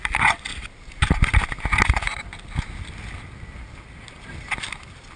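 Handling noise on a GoPro HD Hero camera: a burst of sharp knocks and rubs in the first two seconds, then a faint steady rush with one light click near the end.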